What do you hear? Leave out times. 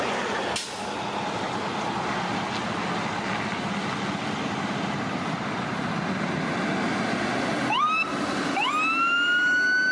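Aerial ladder fire truck's engine running as it pulls out.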